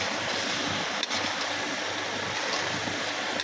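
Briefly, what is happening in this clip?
Steady sizzling and bubbling of a tomato masala cooking down in oil in a karahi over high heat, stirred with a ladle.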